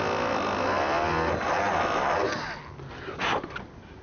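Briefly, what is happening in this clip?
Cordless Dremel rotary tool running, drilling a screw hole through a fiberglass cowl.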